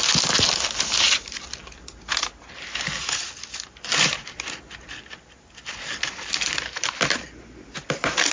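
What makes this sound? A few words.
tissue paper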